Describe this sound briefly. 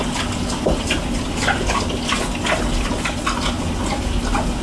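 Pigs chewing and smacking as they eat beets from metal bowls: an irregular run of small wet clicks, over a faint steady low hum.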